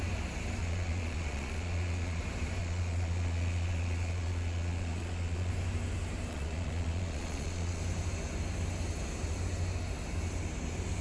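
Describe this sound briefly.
MPI MP36PH-3C diesel locomotives of a FrontRunner commuter train running while stopped, a steady low rumble.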